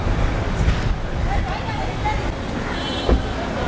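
Outdoor city street ambience: steady road traffic noise with faint distant voices.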